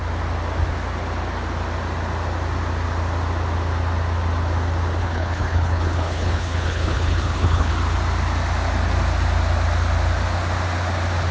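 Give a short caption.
A narrowboat's diesel engine runs steadily under a building hiss of rushing water in a canal lock.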